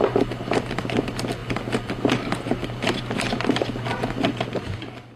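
Small Phillips #0 screwdriver backing a tiny screw out of a laptop LCD panel's metal side bracket: a run of light, irregular clicks and scrapes, several a second, over a steady low hum. The sound stops abruptly shortly before the end.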